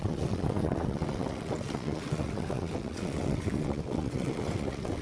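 Small boat under way at speed: water splashing and rushing along the hull and wind buffeting the microphone, over a steady low engine drone.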